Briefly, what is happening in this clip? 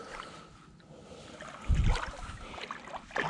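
Gear being handled on an inflatable paddleboard: a dry bag's fabric and straps rustling and scraping as it is tied down to the deck bungees, with scattered knocks on the board.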